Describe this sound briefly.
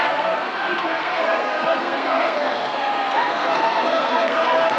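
Crowd of baseball spectators shouting and cheering, many voices overlapping without a break.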